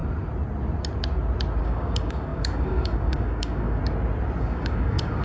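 Flipper Zero's buttons clicking under a thumb: a dozen or so short, sharp, irregular clicks as the menu is scrolled and a selection made, over a steady low background rumble.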